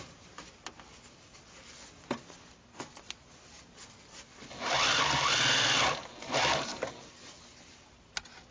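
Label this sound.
sewing machine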